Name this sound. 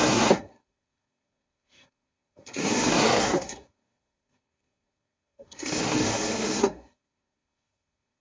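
sewing machine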